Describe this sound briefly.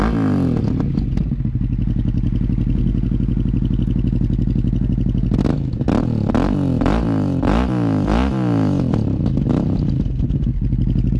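Honda Transalp XL700V's V-twin engine running through a Dominator GP1 aftermarket silencer, idling steadily.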